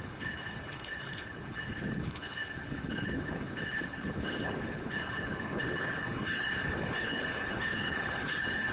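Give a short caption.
Brightline passenger train, Siemens Charger diesel-electric locomotives at either end with coaches between, approaching and passing close by.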